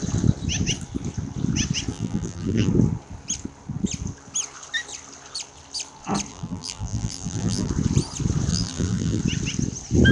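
Ospreys giving many short, high chirping calls, one after another, over a loud, ragged low rumble from the nest camera's faulty, mangled audio.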